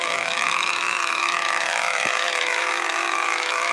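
Control-line stunt model airplane's small engine buzzing steadily while the plane circles on its lines. Its pitch rises and falls in long, slow waves as the plane swings toward and away from the listener.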